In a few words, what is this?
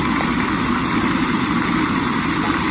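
fountain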